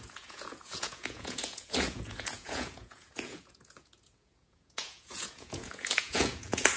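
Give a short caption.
Hands kneading, stretching and pressing a thick, sticky mixed slime, making dense irregular crackles, clicks and tearing sounds.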